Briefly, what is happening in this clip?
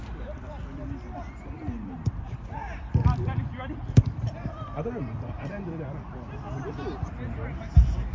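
Football being kicked around on a five-a-side pitch.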